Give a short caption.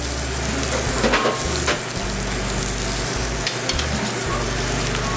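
Ribeye steak sizzling on a hot Himalayan salt block inside a wood-fired brick oven: a steady searing hiss with a few sharp pops.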